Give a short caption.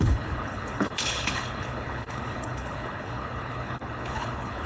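Luggage being handled at a car's trunk.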